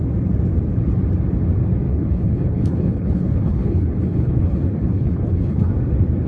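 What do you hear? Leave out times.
Steady cabin noise inside an Airbus A320 on final approach: a deep, even rumble of the engines and airflow over the fuselage.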